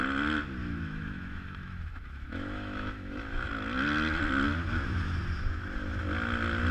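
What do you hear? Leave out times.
Kawasaki 250 motocross bike's engine being ridden hard around a dirt track.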